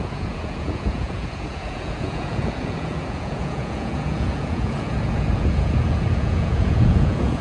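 Steady low rumble of many tractor diesel engines running in a crowded yard, mixed with a dense rushing of wind on the microphone.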